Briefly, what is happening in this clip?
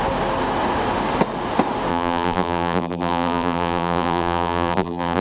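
A TransPennine Express Class 185 diesel multiple unit running past close by: a steady engine and rolling noise, broken by irregular sharp clicks as its wheels cross rail joints.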